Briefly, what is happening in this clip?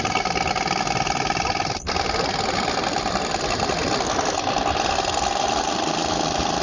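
Saito FG-90R3 three-cylinder four-stroke gasoline radial engine running on its first run-up, swinging a propeller. The engine note shifts up and down a few times as the throttle is worked.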